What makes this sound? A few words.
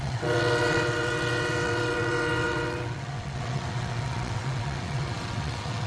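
locomotive horn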